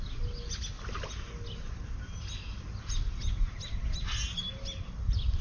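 Songbirds chirping and calling, many short high notes scattered throughout, over a faint low outdoor rumble.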